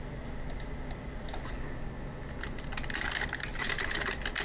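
Typing on a computer keyboard: a few scattered clicks, then a quick run of keystrokes from about three seconds in.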